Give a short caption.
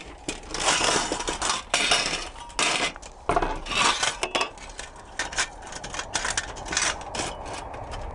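Thin metal panels of a flat-pack twig stove clinking, clicking and scraping as the stove is unfolded and slotted together.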